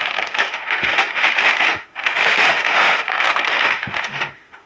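Plastic wrapping crinkling and rustling as it is peeled off a dinner plate, in two stretches with a short pause about two seconds in, dying away near the end.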